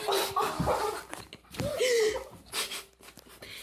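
A boy's wordless yelling and shrieking: several short, loud cries, the loudest about two seconds in, with quieter vocal sounds after.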